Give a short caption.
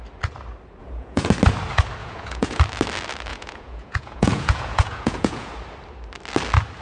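Professional Weco fireworks display: aerial shells bursting in an irregular run of sharp bangs, often several in quick succession.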